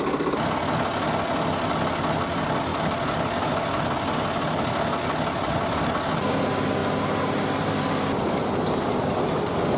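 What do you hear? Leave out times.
Diesel tractor engines running steadily, among them a Swaraj 855 FE and a John Deere 5050 E powering a paddy thresher.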